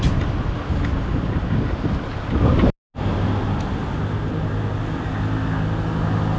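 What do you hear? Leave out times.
Road traffic noise from a city street.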